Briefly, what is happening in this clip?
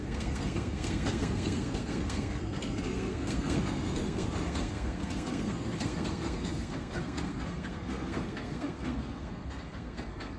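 R46 subway train running on an elevated steel structure.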